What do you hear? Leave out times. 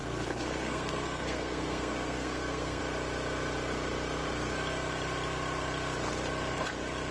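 The small gasoline engine of a hydraulic log splitter runs steadily, driving the splitter's hydraulic pump, with slight shifts in its note as the ram works.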